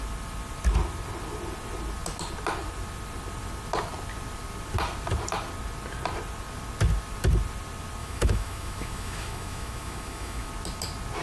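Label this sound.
mouse click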